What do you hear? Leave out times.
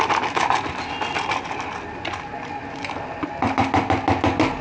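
A red plastic mug knocking and scraping against a steel bowl of wet chopped mustard greens.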